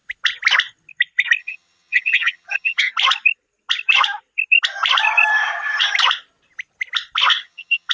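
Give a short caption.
Common quail calling.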